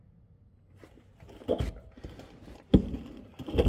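Rustling and scraping handling noise as a handheld phone is moved around under the truck, with one sharp click about three seconds in.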